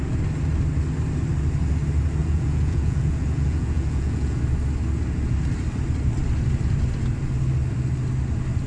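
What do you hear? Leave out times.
Volvo FH460 truck's 13-litre straight-six diesel running steadily at cruise, heard from inside the cab as a low, even drone mixed with road noise, with a few faint clicks.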